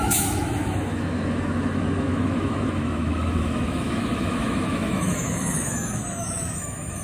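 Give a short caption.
Automated side-loader garbage truck collecting wheeled carts. Its engine runs while the hydraulic arm grabs, lifts and dumps the carts.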